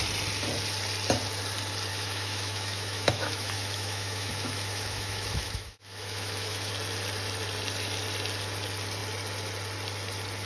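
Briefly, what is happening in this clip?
Marinated chicken drumsticks sizzling as they fry in hot oil, with scattered sharp ticks and spatters over a steady low hum.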